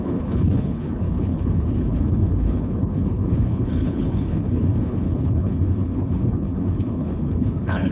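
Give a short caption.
Road and engine noise inside a moving car's cabin: a steady low rumble.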